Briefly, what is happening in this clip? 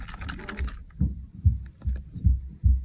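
Handling noise from a phone held right up against the recording device.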